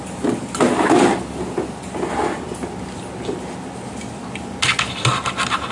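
Two bursts of scratchy handling noise with light clicks. The second comes as a small die-cast toy car is set down and moved on a desk.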